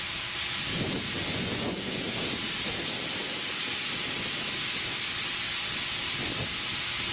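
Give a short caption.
Compressed air hissing steadily into a 20.8R38 tractor inner tube as it inflates.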